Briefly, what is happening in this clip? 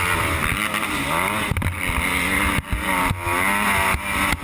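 Motocross bike engine under hard riding, its pitch climbing and falling again and again with throttle and gear changes, mixed with many sharp knocks and clatter, picked up by a helmet-mounted camera.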